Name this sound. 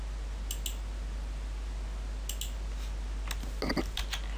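computer mouse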